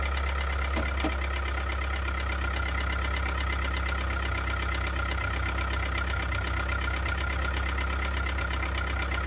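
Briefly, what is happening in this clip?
Chrysler 420A 2.0-litre four-cylinder engine running steadily with a knocking noise, which the owner suspects may be a failing rod bearing.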